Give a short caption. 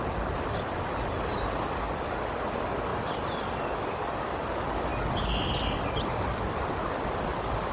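Steady wind buffeting the nest-cam microphone with rain, a low booming under an even hiss.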